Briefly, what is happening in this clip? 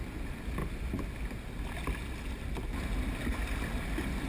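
Water sloshing and paddle strokes around a plastic sit-on-top kayak drifting down a shallow river, with a few sharp knocks.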